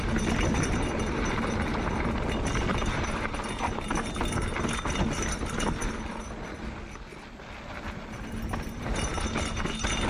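Esker Japhy single-speed mountain bike rolling fast over a dirt singletrack: tyre rumble with a steady clatter of small knocks as the bike rattles over rough ground, easing off briefly about seven seconds in.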